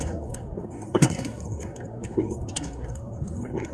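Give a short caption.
Water dripping and splashing as a fishing longline is hauled in by hand over a small boat's side.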